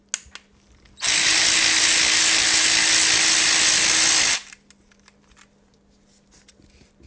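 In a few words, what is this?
power tool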